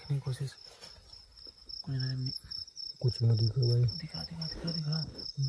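Crickets chirping steadily in a fast pulsing trill, with short low-pitched vocal sounds coming and going over it.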